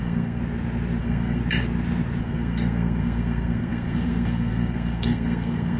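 A person chewing a mouthful of shrimp and leafy salad: soft chewing and mouth sounds with a few short crisp clicks, the clearest about one and a half seconds in. A steady low hum underneath.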